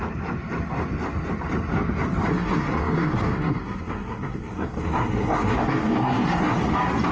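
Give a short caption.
Steam locomotive in a station.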